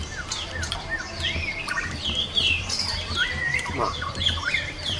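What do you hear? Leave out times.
Small birds chirping and twittering throughout.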